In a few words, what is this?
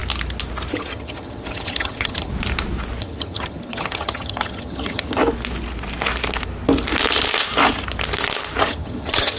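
slime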